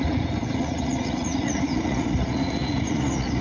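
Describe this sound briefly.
Outdoor ambience: a steady low rumble of distant traffic, with small birds chirping repeatedly in short high calls above it.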